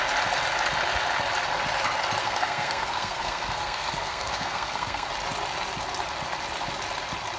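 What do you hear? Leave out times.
Hot oil sizzling and bubbling in an iron kadai around a frying piece of aloo tikki. The sizzle is steady and slowly grows quieter.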